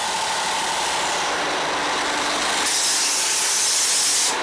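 Darjeeling Himalayan Railway narrow-gauge diesel toy train passing close by, its locomotive engine running loudly. About three seconds in, a loud hiss lasts for over a second as the coaches go past.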